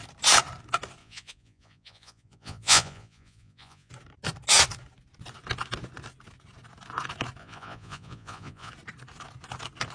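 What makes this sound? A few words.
cordless driver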